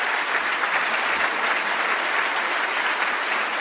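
Large seated audience applauding steadily, the sustained clapping of an ovation at the close of a speech, with people beginning to stand.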